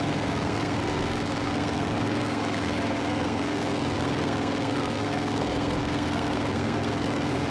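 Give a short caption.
Loud, steady engine drone with a constant hum that holds one pitch throughout.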